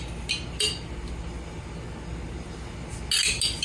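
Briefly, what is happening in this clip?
A spoon clinking lightly against a dish as green salsa is spooned onto tacos.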